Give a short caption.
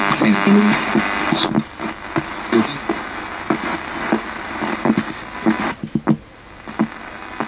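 Ghost box.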